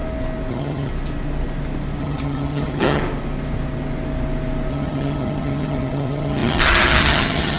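Steady low mechanical hum with a faint high whine over it. A short hiss comes about two and a half seconds in, and a louder rush of hiss lasts about a second near the end.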